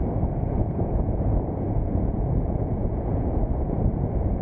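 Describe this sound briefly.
Steady wind rumble on the microphone from a Suzuki GS500 motorcycle being ridden, with its engine and road noise underneath.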